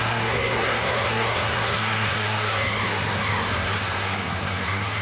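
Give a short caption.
STIHL backpack mist blower's two-stroke engine running steadily at high speed, with the hiss of its air blast as it throws a mist of spray.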